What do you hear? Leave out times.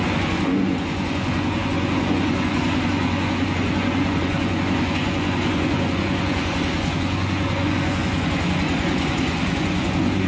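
An engine running steadily at constant speed, a loud continuous drone that does not change.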